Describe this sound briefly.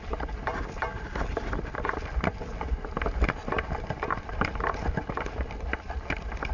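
Rubbing, jostling noise from an action camera strapped to a walking Siberian husky's back, with the patter of its paws on the trail.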